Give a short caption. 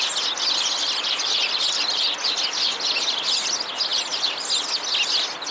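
A flock of house sparrows chirping: many short, high chirps overlapping without a pause.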